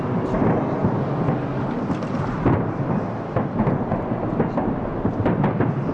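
Fireworks display: a dense run of aerial shell bursts, with many overlapping sharp bangs and crackles over a continuous rumble.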